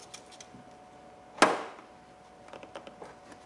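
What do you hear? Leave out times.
Plastic coolant overflow bottle being handled and worked loose in a car's engine bay.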